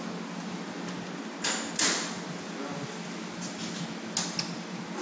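Levers of a 1920s Union Switch & Signal railroad interlocking machine being thrown to set switches and signals: a few sharp metallic clacks. The loudest comes about two seconds in and rings briefly, with smaller clicks near four and four and a half seconds.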